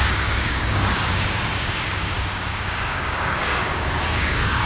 Karow, Buch, Berlin - Autobahn sonic violence
on top of Autobahn bridge, between Berlin Buch and Karow, sound of cars and vans on wet asphalt
(Sony PCM D50, DPA4060)